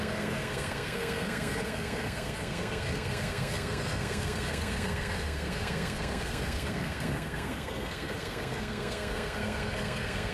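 Freight train of open-top hopper cars rolling past close by: a steady, loud rumble of steel wheels on rail with clickety-clack over the rail joints and a thin metallic ringing from the wheels.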